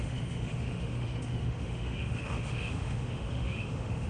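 A bird singing a continuous run of quick, warbling chirps over a steady low hum.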